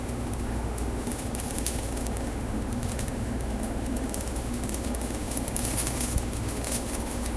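Clear plastic wrapping crinkling and rustling as wrapped packs are handled and set into plastic baskets, louder about two seconds in and again around six seconds, over a steady low hum.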